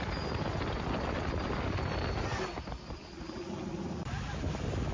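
Gas-turbine-powered speedboat passing at speed: a loud jet-like rush with a high, steady turbine whine over it that stops about three and a half seconds in.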